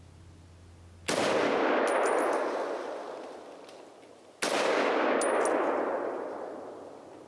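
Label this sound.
rifle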